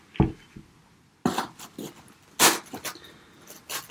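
A plastic water bottle set down on the table with a light thump about half a second in, then a few short rustles as the pizza is handled in its cardboard box.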